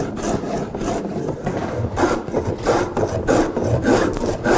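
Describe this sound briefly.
Metal plough plane cutting a groove along the edge of a wooden board.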